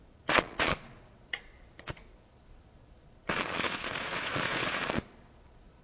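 Stick-welding arc from an E6010 rod crackling for close to two seconds, starting about three and a half seconds in, as it lays a short tack weld joining two steel plates for a butt joint at about 85 amps. Two sharp knocks come about half a second in, before the arc.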